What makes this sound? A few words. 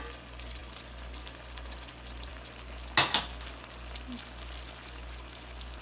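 sizzling food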